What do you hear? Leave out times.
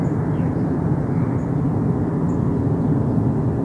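Steady low rumble of a jet airliner flying high overhead.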